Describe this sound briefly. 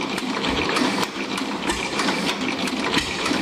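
A 4 HP Watkins single-cylinder stationary gas engine running: a steady mechanical clatter.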